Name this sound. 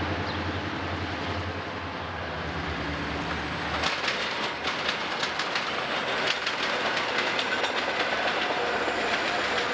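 freight train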